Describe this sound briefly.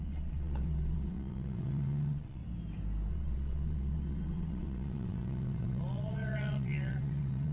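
Cummins ISX diesel engine of a 2008 Kenworth W900L truck running under load, heard from inside the cab.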